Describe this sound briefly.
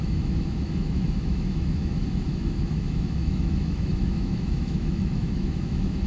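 Steady low rumble of an airliner's engines and cabin air heard from inside the cabin while the plane taxis.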